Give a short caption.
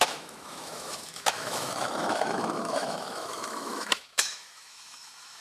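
Skateboard wheels rolling on rough asphalt, broken by sharp pops and slaps of the board as tricks are popped and landed. The rolling stops and starts abruptly several times, across a string of cut-together clips.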